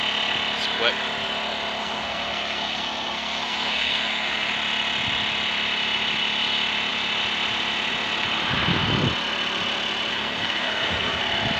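Steady hum of an idling road-vehicle engine with a thin, steady high whine over it, and a short low rumble about eight and a half seconds in.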